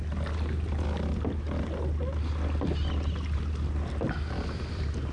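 Hobie Outback pedal kayak under way on calm water: a steady low rumble with soft knocks about every second and a half.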